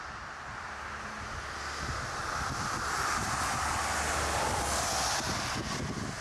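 Airbus A380 jet airliner on final approach, its four engines making a steady roar that grows louder and peaks about four seconds in as it passes close by. Wind buffets the microphone.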